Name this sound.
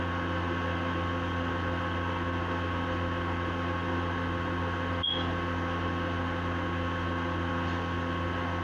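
electrical hum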